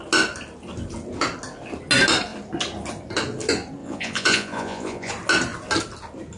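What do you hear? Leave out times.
Eating sounds at a table: a spoon clinking against a soup bowl and fingers working rice on a plate, heard as scattered, irregular sharp clicks and taps.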